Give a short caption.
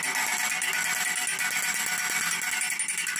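Chipping hammer knocking slag off a fresh stick-weld bead on steel square tube.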